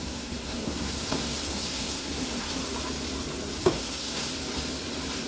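Cod and shrimp sizzling steadily in a frying pan, stirred with a wooden spatula that knocks once against the pan about three and a half seconds in.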